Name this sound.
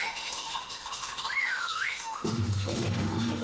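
water pouring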